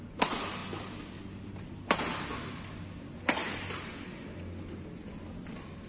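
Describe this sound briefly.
Badminton rackets striking a shuttlecock in a doubles rally.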